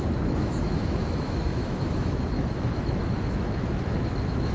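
Evening outdoor ambience: crickets trilling steadily in one high continuous tone over a low background rumble; the trill stops shortly before the end.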